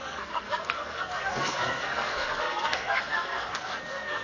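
Soft, muffled chuckling and indistinct voices, quieter than speech.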